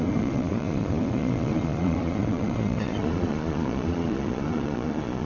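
Steady running noise of a KTX-Eum train: an even rumble and hiss that holds level throughout.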